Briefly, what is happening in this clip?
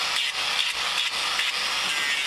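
Hand-held grinder with a trimming disc grinding down a cow's hoof horn during hoof trimming: a steady, rasping grinding noise that shifts in tone a little as the disc is worked over the hoof.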